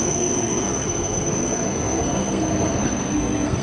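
W7-series Hokuriku Shinkansen train rolling slowly along the platform: a steady rumble and hiss of wheels and running gear, with a thin high steady whine over it.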